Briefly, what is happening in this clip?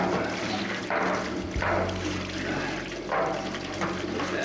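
Sediment-laden water gushing out of an open plug hole near the bottom of a galvanized well pressure tank and splashing onto the wet floor. The well pump is running to flush out the sand, and the flow surges unevenly as a PVC pipe stirs the sediment inside the tank.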